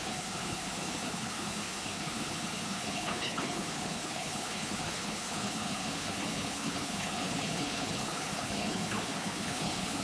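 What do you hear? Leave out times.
Hitachi EX120 hydraulic excavator's diesel engine running steadily under working load.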